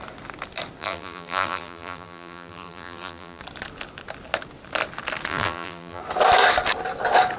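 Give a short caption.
Masking tape being peeled off a car's freshly painted body panel in short rips and crumpled in the hand.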